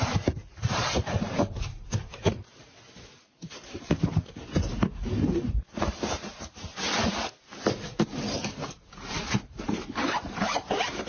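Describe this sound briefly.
Household handling sounds.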